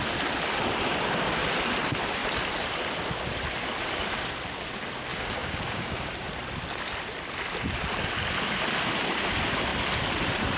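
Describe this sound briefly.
Small sea waves washing and splashing against shoreline rocks, swelling and easing, with wind buffeting the microphone.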